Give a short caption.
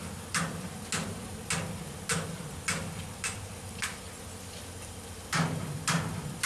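Hammer blows on steel under a stopped freight car, at the wheel truck, as a worker deals with dragging equipment.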